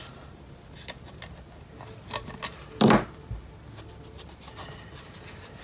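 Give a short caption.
Small hand tools and stiff wire handled on a cutting mat: scattered light clicks and taps from needle-nose pliers and wire.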